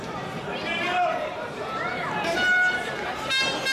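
Shouted calls from players and spectators at an outdoor football match, short calls rising and falling in pitch, with one held call about two and a half seconds in, over steady background crowd noise.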